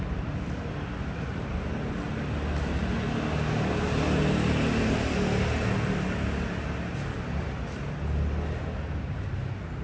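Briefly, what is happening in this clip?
Street traffic.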